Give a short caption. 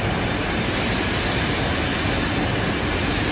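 Steady low rumble of a train in the station.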